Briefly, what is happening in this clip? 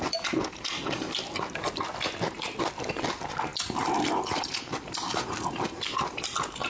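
Close-miked eating of luosifen rice noodles.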